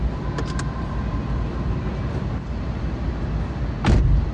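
A car door opening with a few sharp latch clicks near the start, then thudding shut about four seconds in, over a steady low rumble.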